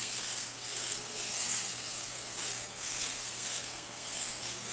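Metallic tinsel garland rustling and crinkling as it is wound by hand around a wire ring: a high hiss that swells and fades with each pass of the hands, over a faint steady hum.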